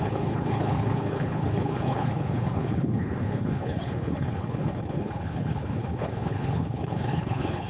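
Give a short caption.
Motorcycle engine running steadily while the bike is ridden along at a constant pace, heard from on board with road noise.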